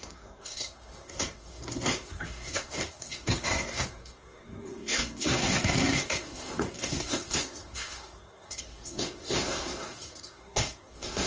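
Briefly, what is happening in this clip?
A box cutter slicing through packing tape on a cardboard shipping box, with irregular clicks, scrapes and the rustle of cardboard being handled.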